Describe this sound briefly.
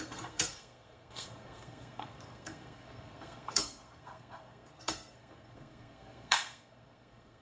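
Rotary tool with a small abrasive cut-off wheel cutting along the seam of a plastic AC adapter case. The cutting comes in spells.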